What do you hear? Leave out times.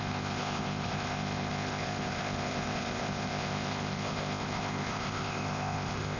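A 2019 Ram 3500's high-output 6.7-litre Cummins turbo-diesel straight-six idling steadily under an open hood. It is a quiet idle for a diesel.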